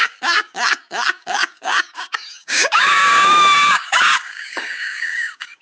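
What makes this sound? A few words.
laughter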